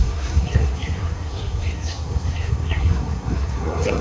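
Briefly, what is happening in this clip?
Small birds chirping: a series of short, high, falling chirps in two clusters.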